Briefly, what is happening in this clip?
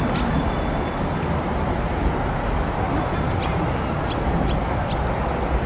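Outdoor ambience: a steady low background rumble with several short, high bird chirps scattered through it.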